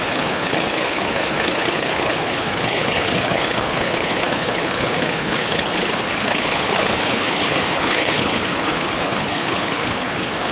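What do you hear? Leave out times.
Steady wash of breaking surf and wind, with a wooden fishing boat's engine running under it.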